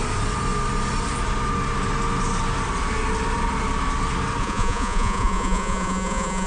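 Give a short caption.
Volvo L350H wheel loader's 16-litre six-cylinder diesel running steadily under work, heard from inside the cab.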